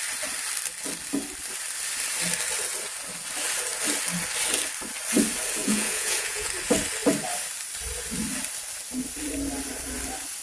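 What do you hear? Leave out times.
Beaten egg mixed with chopped mơ lông leaves frying on a banana leaf laid in a hot pan without fat, a steady sizzle, with a spoon scraping and stirring as it spreads the mixture out.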